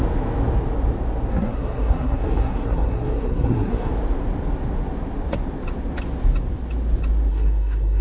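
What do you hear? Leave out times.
Car driving, with a steady low rumble of road and engine noise.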